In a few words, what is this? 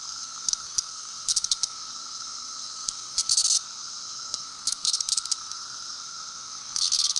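cicada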